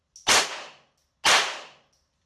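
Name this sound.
handgun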